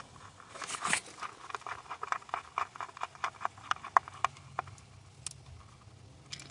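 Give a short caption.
Hand ratchet clicking in several quick runs as the 10 mm ignition coil hold-down bolts are backed out, with sharp metal clinks and knocks of the socket and bolts between runs.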